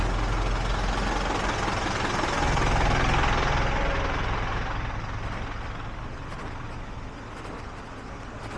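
A box truck's engine idling close by, a steady low hum with a rushing noise that swells about two and a half seconds in and then fades away.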